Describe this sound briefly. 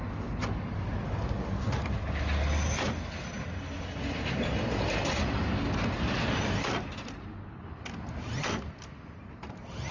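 Stanley FatMax V20 cordless 16-gauge nail gun firing nails into feather-edge fence boards.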